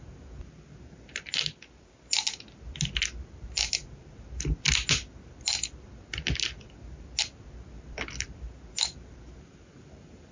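Sealing wax beads clicking as they are handled and dropped into a metal wax melting spoon: about a dozen sharp, irregular clicks.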